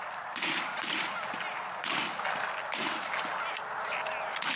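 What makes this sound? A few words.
goose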